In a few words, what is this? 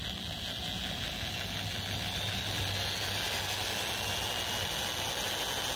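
electric drill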